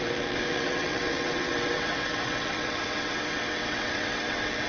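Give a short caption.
Steady hum from a running vintage Seagate ST-225 MFM hard drive and its bench PC during a DOS format.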